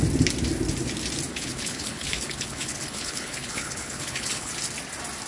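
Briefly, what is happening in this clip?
Thunder rolling in a long low rumble through steady heavy rain.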